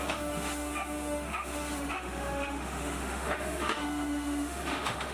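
Cat E120B excavator's diesel engine running steadily under load, with a steady hum that fades in and out as the machine works, and short knocks and clanks from the bucket and tracks digging in mud.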